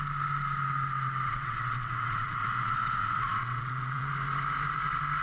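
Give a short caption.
Motorcycle engine running at road speed with steady wind rush on the microphone.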